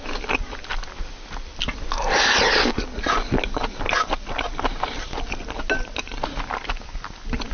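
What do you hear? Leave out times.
Close-miked chewing of crispy fried pork, a steady run of crisp, irregular crunches with a few louder mouth noises.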